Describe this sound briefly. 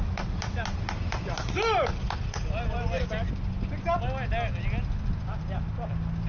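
Outdoor ambience of a park volleyball game.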